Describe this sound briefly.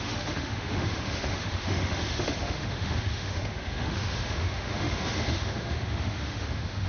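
BNSF double-stack intermodal freight train passing close by: a loud, steady rumble of wheels on rail with clickety-clack over the joints.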